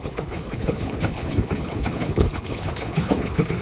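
Pedal boat's paddle wheel churning the water as it is pedalled, a steady run of small splashes and clicks over a low rumble.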